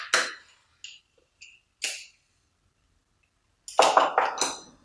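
Woodworking clamps being handled and tightened on a glued-up assembly: a few short clicks and knocks, then a louder cluster of quick clicks and rattles about four seconds in.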